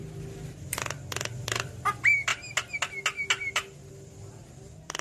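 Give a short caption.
Javan myna calling.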